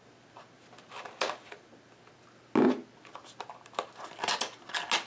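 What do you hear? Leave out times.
A cardboard processor box being opened by hand: a sharp click.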